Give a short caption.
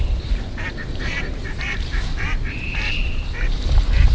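Mallard-style quacking.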